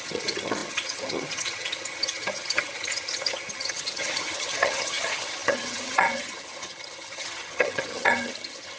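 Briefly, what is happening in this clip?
Sliced onions sizzling in hot oil in a metal pot, just added and being stirred with a wooden spoon that scrapes and knocks against the pot now and then.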